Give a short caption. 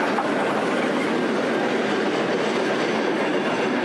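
Broad-gauge steam train hauled by three steam locomotives climbing a grade: the locomotives' exhaust and the carriages' wheels on the rail joints go by loud and steady.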